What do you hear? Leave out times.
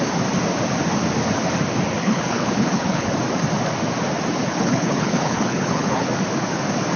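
Small brook in flood, brown water rushing fast and churning along its channel with a steady loud rush, the stream close to overflowing its banks.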